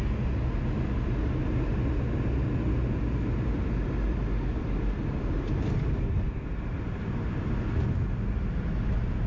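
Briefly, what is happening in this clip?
Jet airliner cabin noise as the plane speeds along the runway, heard from a window seat.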